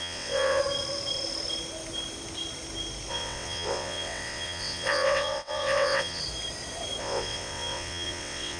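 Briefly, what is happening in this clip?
Night insect chorus: a cricket's steady pulsing trill.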